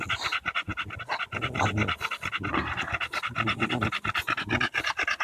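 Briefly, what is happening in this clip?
English bulldog panting hard and fast while gnawing at a branch.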